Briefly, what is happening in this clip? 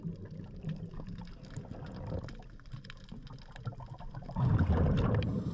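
Scuba diver breathing through a regulator underwater.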